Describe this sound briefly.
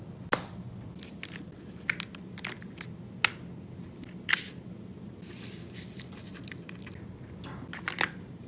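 Plastic packets of diamond-painting drills rustle and crinkle as they are handled, in two longer stretches, with scattered small clicks and taps of plastic bead containers and tools throughout.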